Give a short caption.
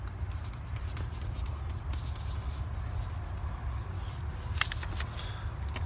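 Paper seed packet rustling and seeds ticking as they are tapped out onto soil, over a steady low rumble.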